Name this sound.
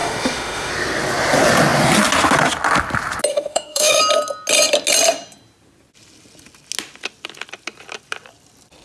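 pouring water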